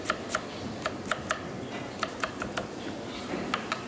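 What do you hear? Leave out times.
Chef's knife rapidly chopping onion on a plastic cutting board.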